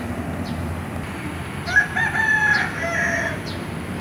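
A rooster crowing once, a drawn-out call lasting about a second and a half that starts about halfway through, over a steady low background noise.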